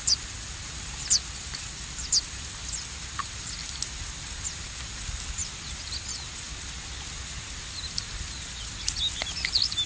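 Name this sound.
goldfinch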